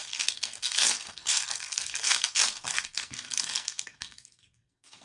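Foil wrapper of an Upper Deck Stature hockey card pack crinkling as it is opened by hand. The crinkling dies away about four seconds in as the cards are slid out, leaving a few faint clicks.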